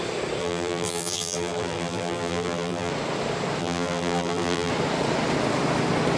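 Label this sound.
ambient noise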